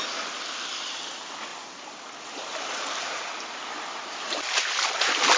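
Shallow water lapping and trickling against a kayak's hull as it glides in toward a sandy beach. About four and a half seconds in it gets louder, with irregular scraping and splashing as the kayak reaches the shore.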